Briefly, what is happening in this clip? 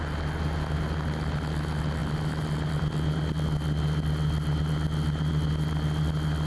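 Quadcopter's electric motors and propellers humming steadily while it hovers, holding position in loiter mode, heard from a camera mounted on the quad.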